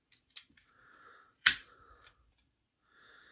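Plastic Lego pieces clicking and knocking as a small Lego truck is handled and turned over in the hands, with one sharp click about halfway through and a few fainter ones around it.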